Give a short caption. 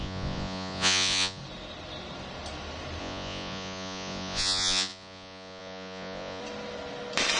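Stick welder striking short tack welds on thin steel angle against square tube.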